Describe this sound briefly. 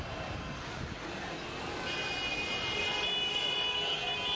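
Street traffic with vehicle horns sounding in long, sustained blasts, several at once, over a continuous bed of crowd voices and traffic noise.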